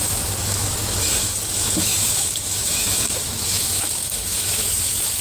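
Raw chicken wings sizzling in a hot, dry non-stick wok with no oil, with several soft taps as more wings are laid into the pan.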